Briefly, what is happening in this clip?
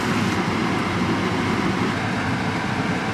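A chef's knife chopping an onion on a wooden chopping board, a quick run of sharp knocks.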